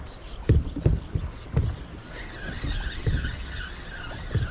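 Lake water slapping against the hull of a bass boat in irregular low knocks. About halfway in, a steady, slightly wavering whine starts.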